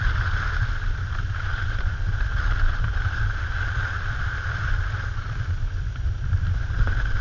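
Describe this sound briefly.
Wind rumbling on the microphone during a ski descent, with a steady hiss of skis running over snow that swells and eases from time to time.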